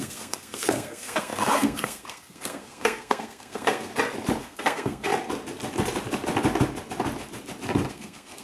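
Cardboard shipping box being opened by hand: flaps rustling and scraping as they are folded back, the box knocking and shifting on a wooden floor, and a shrink-wrapped inner box sliding out.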